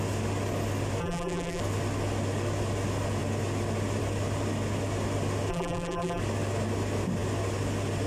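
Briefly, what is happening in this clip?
A steady low hum with an even background hiss, unchanging throughout.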